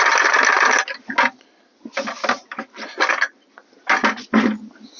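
Plastic five-gallon bucket being handled and set down on gravel: a quick rattling clatter in the first second, then a few separate knocks and scrapes.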